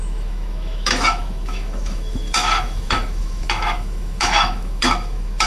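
A steel spoon scraping and clinking against a nonstick kadai while stirring whole spices in oil. It makes a series of sharp, short strokes, roughly two a second and unevenly spaced, starting about half a second in.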